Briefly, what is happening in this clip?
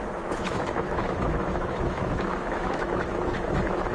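Wind buffeting the microphone over tyre and trail rumble as an ENGWE X24 electric bike rides downhill off-road, with a steady hum underneath.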